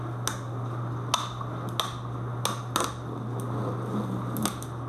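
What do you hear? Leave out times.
Plastic protective film and a paper label being peeled off a new espresso machine, crackling with irregular sharp clicks and pops over a steady low hum.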